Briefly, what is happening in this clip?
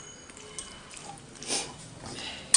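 Steel spoon scraping and clinking against a stainless steel kadai while stirring chicken curry.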